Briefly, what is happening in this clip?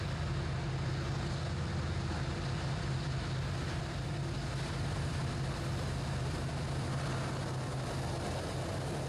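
Two Norfolk Southern diesel-electric freight locomotives running under power, a steady low engine drone that grows gradually louder as they come out of the tunnel and pass close by.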